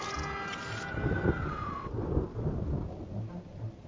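Thunder rumbling over steady rain. A high gliding tone fades out about halfway through.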